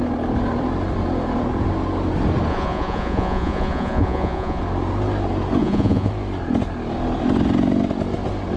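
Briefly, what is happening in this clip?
Dirt bike engine being ridden hard, its pitch rising and falling continuously as the throttle opens and closes.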